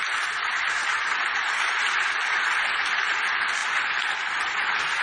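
Large audience applauding steadily, a dense even clatter of many hands, with one sharp click about four seconds in.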